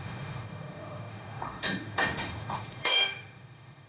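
Kitchen crockery clattering: a few light knocks, then one loud ringing clink about three seconds in, as a plate and spatula knock against glassware.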